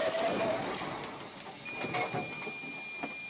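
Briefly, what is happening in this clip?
Car windshield struck by a flying object and shattering, heard from inside the cab.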